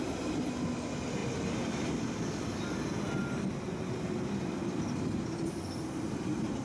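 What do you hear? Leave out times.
London Underground Piccadilly line 1973 Tube Stock train running in along the platform. Its motor whine slides down in pitch as it slows, over a rattle of wheels clicking across rail joints.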